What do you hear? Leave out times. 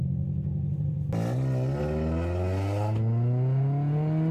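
Toyota Corolla E140 engine heard from inside the cabin, droning steadily while cruising.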